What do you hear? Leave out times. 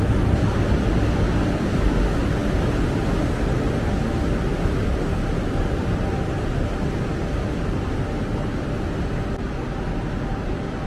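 Steady outdoor ambience: a continuous, even rushing noise with a deep rumble underneath, and no single event standing out.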